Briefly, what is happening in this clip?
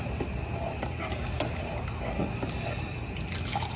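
A pot of pickling brine at the boil, stirred with a plastic ladle: faint bubbling and sloshing with scattered light ticks.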